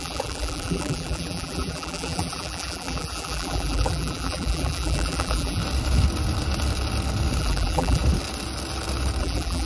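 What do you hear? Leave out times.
Arc welding a vertical-down (3G downhill) seam on a steel tank wall: a continuous crackling, hissing arc over a steady low hum.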